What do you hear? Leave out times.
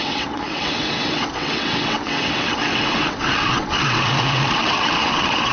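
Drill press driving a freshly sharpened 13 mm twist drill through metal plate: a steady scraping, cutting noise that grows gradually louder. It is the sound of a sharp bit cutting effectively.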